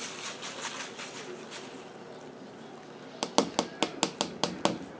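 Grated Parmesan pattering softly out of a plastic measuring cup onto spinach leaves. About three and a half seconds in comes a quick run of sharp taps as the cup is knocked and shaken to free the clumpy cheese.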